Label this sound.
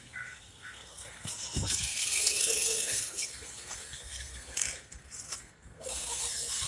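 leaves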